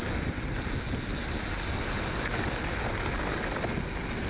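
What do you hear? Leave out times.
Mountain bike ridden fast down a dirt trail: steady wind rush on the microphone.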